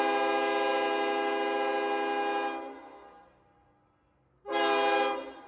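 Diesel locomotive multi-chime air horn: one long blast of about three seconds, then a short blast about two seconds later. A steady rushing noise takes over near the end.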